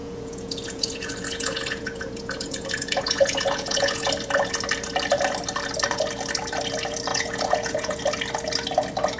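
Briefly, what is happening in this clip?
Vinegar poured from a bottle into a glass.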